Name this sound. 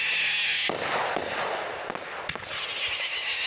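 fireworks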